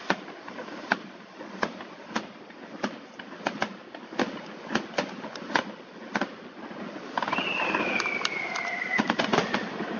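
Distant aerial fireworks bursting: a run of sharp cracks and bangs, about two a second. In the last few seconds a train passes, with rising rumble and a high whine that slides slowly down in pitch, while a few more cracks come through it.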